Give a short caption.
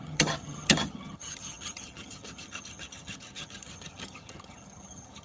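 A knife scraping scales off a large fish on a wooden chopping block.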